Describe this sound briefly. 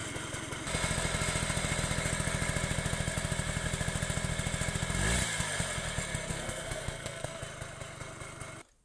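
Suzuki FZ50 moped's small two-stroke single running after a cold start in sub-zero weather, with a steady, fast exhaust beat.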